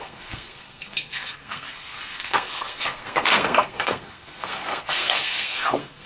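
Clear plastic sheet protectors and paper prints rustling and flapping as the pages of a large portfolio binder are turned and handled, with a few sharp clacks, the loudest about three and a half seconds in.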